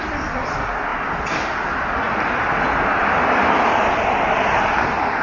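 City street ambience with a car passing close by, its noise swelling to a peak a little past the middle and then easing off, over a background of passers-by voices.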